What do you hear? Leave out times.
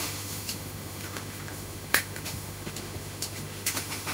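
Cat crunching dry kibble: faint, irregular crunchy clicks.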